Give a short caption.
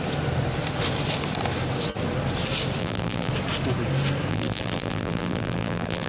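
A steady low engine hum with scattered light rustles and clicks, like movement in dry leaf litter.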